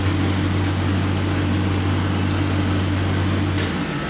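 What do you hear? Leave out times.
Steady low machine hum of kitchen equipment, with a faint steady tone above it.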